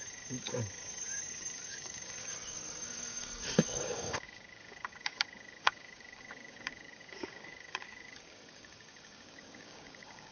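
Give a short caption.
Steady high insect chirring, crickets or cicadas, with a thin steady whine that comes and goes.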